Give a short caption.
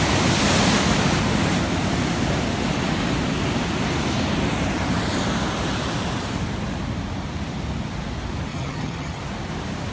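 Water rushing through a dam's sluice, a steady roar of churning whitewater that slowly fades.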